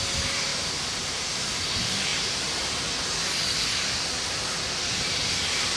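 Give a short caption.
Stanier Black Five 4-6-0 steam locomotive 45305 letting off steam.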